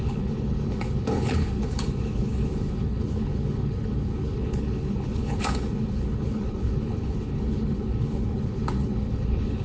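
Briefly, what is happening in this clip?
Light clicks and taps of scooping leftover pasta from one plastic food container into another, over a steady low hum.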